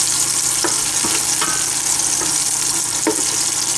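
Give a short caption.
Sliced onions sizzling in hot oil in a stainless steel pot, stirred with a wooden spoon that clicks and scrapes against the pot.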